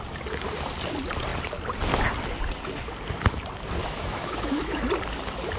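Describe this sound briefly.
River water lapping and rippling close around a wading angler, with a few small clicks of rod and line handling.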